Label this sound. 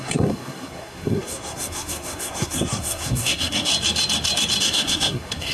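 hacksaw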